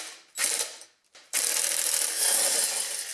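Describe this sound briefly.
Cordless driver spinning out the muffler bolts on a two-stroke leaf blower engine.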